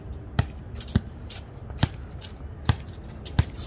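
A basketball bouncing on a hard court: a series of sharp thuds at uneven intervals, about every half second to a second.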